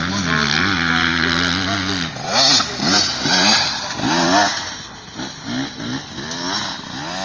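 Enduro motorcycle engine revving hard and easing off again and again, its pitch rising and falling several times as the bike rides the dirt course.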